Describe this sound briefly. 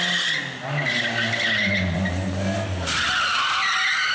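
Peugeot 205 hatchback thrown around cones: its tyres squeal in several long skids, one after another, while the engine revs rise and fall with each turn.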